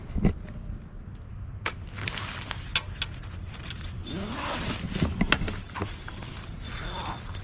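Heavy canvas cover of a roof-top tent being pulled and folded back by hand, rustling in several swishes, with scattered small clicks and jingles from its fittings.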